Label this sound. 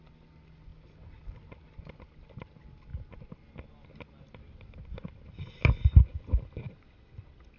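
camera handling noise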